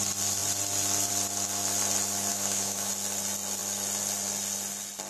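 Continuous-wave solid-state Tesla coil throwing arcs into the air: a steady buzzing hiss of sparks. The buzz is at twice the mains frequency because the coil runs on unfiltered full-wave rectified mains. The arcing weakens and stops near the end.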